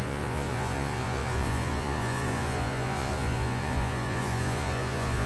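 A steady low hum with a hiss from running machinery, unchanging throughout.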